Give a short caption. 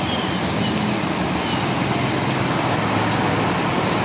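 Express coach's diesel engine running as the bus pulls in and turns slowly, a steady low drone that grows louder as it passes close.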